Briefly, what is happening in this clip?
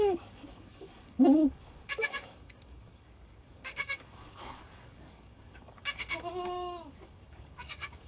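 Goats bleating around a newborn kid: three short calls, one lower-pitched than the others, from a newly kidded doe talking to her kid. Short bursts of rapid clicking come between the calls.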